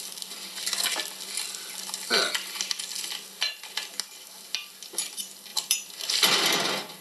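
A knife and utensils clinking and scraping on a serving platter as grilled crayfish are cut and plated, in scattered short clicks, with a louder, longer rush of noise about six seconds in.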